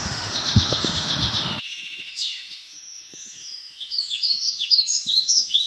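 Songbirds singing: a fast repeated trill, then a run of varied high chirps. A low outdoor background noise under them cuts off abruptly about one and a half seconds in.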